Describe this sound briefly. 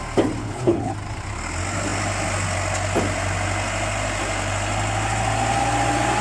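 Fermec 860 backhoe loader's turbo diesel engine running under load while the front bucket pushes into sand, with a whine that rises and falls.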